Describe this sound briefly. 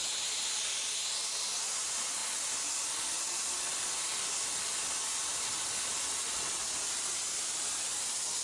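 High-pressure water lance jetting onto a rusty steel deck, water only with no sand in the stream.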